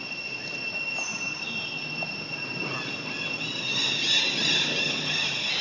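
Insects droning in steady high-pitched tones. About four seconds in, a louder, rougher insect chorus swells in over them.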